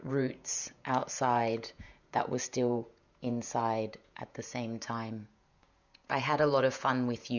Chickens, hedgehogs, foxes, trees, Leeds
Leeds, UK, 8 March 2011, 14:41